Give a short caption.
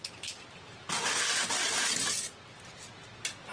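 Styrofoam packing sheets squeaking, creaking and scraping against cardboard in irregular bursts as a wooden mantel clock case is worked out of a tight styrofoam-lined box.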